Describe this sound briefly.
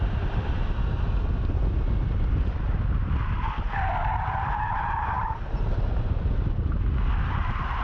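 Car tyres squealing through hard autocross corners over steady engine and road noise.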